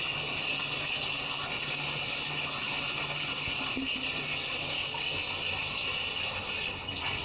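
Bathroom faucet running a thin stream of water that splashes steadily into a ceramic vessel sink, with a single small tick about three and a half seconds in.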